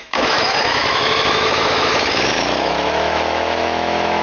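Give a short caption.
Liquid alcohol poured from a glass bottle into a funnel on a small engine.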